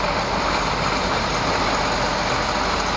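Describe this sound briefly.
Case Agri King 1370 tractor's six-cylinder diesel engine running steadily as the tractor drives and turns on dirt.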